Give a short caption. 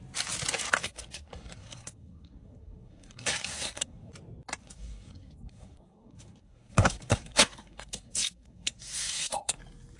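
Cardboard pastry box being handled and opened: rustling slides, scrapes and taps in irregular bursts.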